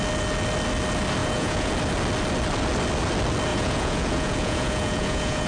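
Airflow rushing steadily over the onboard camera of a Tech One Neptune RC flying wing in flight in strong wind, with a faint steady whine of fixed pitch under it.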